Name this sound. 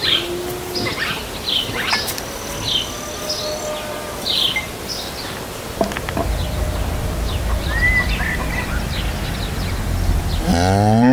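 cow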